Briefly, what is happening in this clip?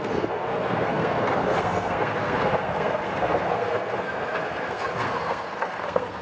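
Steady rush of wind and movement noise on a golf cart driving along, with no clear engine note.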